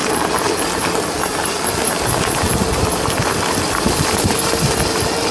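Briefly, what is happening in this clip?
Fiido L3 folding electric bike riding over a gravel path: its 14-inch tyres crunch on the stones, with dense, irregular knocks and rattles from the bike over the bumps.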